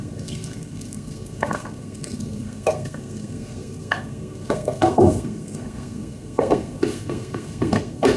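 Silicone spatula scraping thick curry sauce out of a stainless steel bowl into a plastic food-chopper jar, with wet plops and scattered knocks against the bowl. Near the end come sharper knocks as the chopper's motor unit is set onto the jar.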